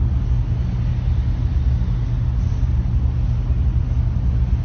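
Air conditioning running with a steady low rumble.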